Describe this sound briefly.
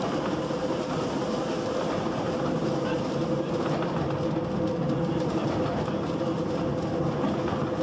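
GWR steam railmotor sounds.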